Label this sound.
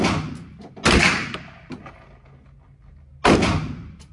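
gunshot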